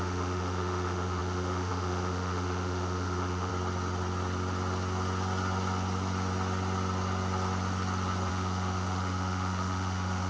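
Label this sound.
airboat engine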